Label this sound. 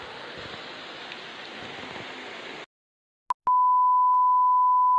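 waterfall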